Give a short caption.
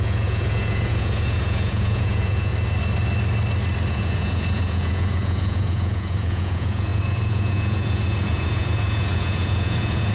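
Steam train hauled by C&O 1309, a 2-6-6-2 articulated steam locomotive, rolling past: a steady low rumble from the locomotive and cars, with several high, held squeals from the wheels.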